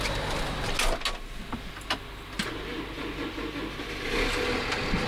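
Clicks and one loud bang about a second in, as of a tractor cab door being shut, over a diesel engine running; the engine rumble grows again near the end.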